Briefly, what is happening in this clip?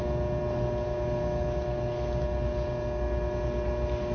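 Steady background hum with two constant pitched tones over a low rumble, unchanging throughout.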